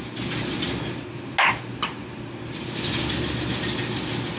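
Hand pepper grinder being twisted over a pot, a faint fine crackling grind, then a single sharp knock about one and a half seconds in. From near the middle, salt shaken from a shaker makes a faint fast rattle for about two seconds.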